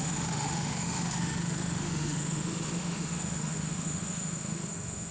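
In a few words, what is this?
engine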